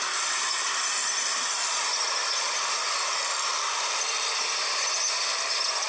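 Steady, loud mechanical rattling noise with no clear pitch or beat.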